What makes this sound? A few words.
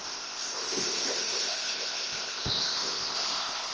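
faucet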